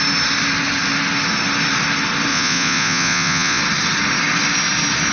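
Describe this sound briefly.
Gazelle helicopter's Turbomeca Astazou XIVH turboshaft running on the ground with the main rotor turning: a steady high turbine whine over rotor noise.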